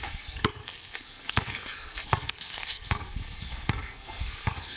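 Basketball dribbled on a concrete court: about six bounces at an even pace, roughly one every three-quarters of a second.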